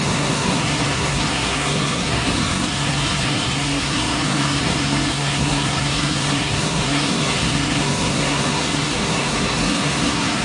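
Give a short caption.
Heavy truck's diesel engine idling steadily, with no change in engine speed.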